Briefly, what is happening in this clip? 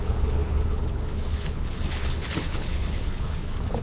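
Electric power awning motor on a travel trailer running steadily as the awning rolls out, a constant low hum.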